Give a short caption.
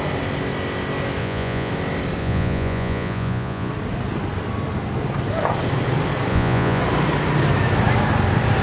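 Street traffic: motorbikes and cars passing.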